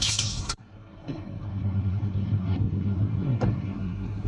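Pickup truck engine running at low speed, a steady low hum, with a few light clicks. The sound drops out briefly about half a second in, then returns.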